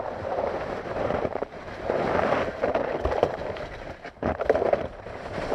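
Close, dense crackling and rustling with many small sharp clicks, coming and going in patches about every second: a person handling things and moving about in snowshoes on crusty snow, heard close to the microphone.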